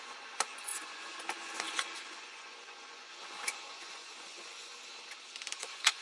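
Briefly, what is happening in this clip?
Scattered light clicks and taps from hand tools and leather being handled on a cutting mat, over low room noise.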